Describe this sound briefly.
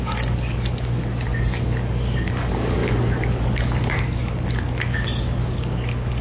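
A cat crunching dry kibble: irregular crisp crunches and clicks.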